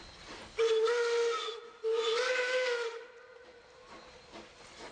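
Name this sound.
steam whistle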